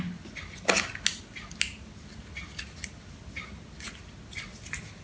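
Scattered light clicks and taps from a plastic charger plug and cardboard box packaging being handled and set down, with a few sharper clicks in the first two seconds and fainter ones after.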